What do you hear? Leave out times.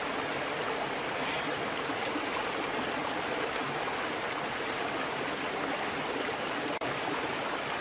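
Waterfall: water pouring down a rock face in a steady, unbroken rush.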